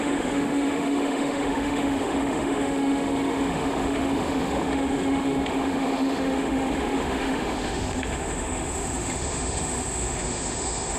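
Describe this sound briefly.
E-bike rolling along a paved path: steady tyre and wind noise.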